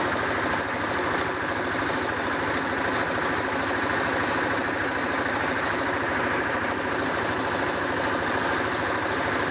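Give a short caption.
Steady drone of a small motor running at constant speed, with no change throughout.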